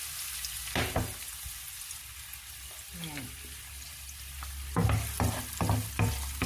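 Diced onion sizzling in hot annatto-coloured oil in a nonstick wok, with a single sharp knock about half a second in. From about four and a half seconds in, a wooden spoon stirs the onion, knocking against the pan several times a second.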